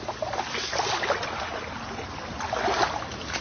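Shallow stream water trickling and splashing around wading legs, with irregular louder splashes.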